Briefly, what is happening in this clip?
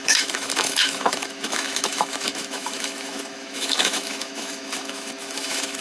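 Scattered taps, clicks and light rustling from handling a frozen pizza and its packaging, over a steady electrical hum.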